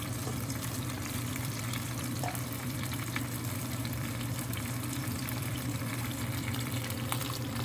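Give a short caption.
Fish sizzling as it fries in oil in a square grill pan under a splatter screen.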